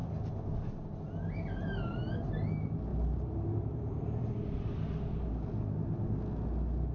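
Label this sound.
bus engine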